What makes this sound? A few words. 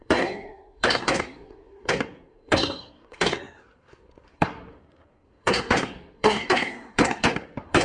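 pistol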